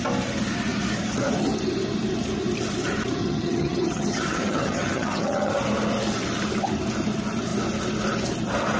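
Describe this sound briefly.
A steady stream of running water splashing onto a wet rugged laptop's keyboard and case, with a few brief sharp clicks.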